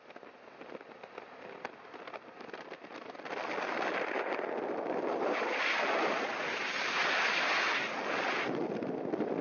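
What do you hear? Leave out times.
Riding on a Harley-Davidson Road Glide: wind rushing over the microphone, with the bike's Milwaukee-Eight 117 V-twin running underneath.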